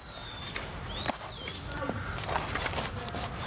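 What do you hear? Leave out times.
A large knife sawing through a crusty loaf of bread on a wooden cutting board, the crust crackling and crunching under repeated short strokes.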